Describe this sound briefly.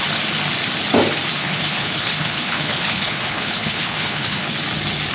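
Split white fish deep-frying in hot oil in a wok: a steady, loud sizzle.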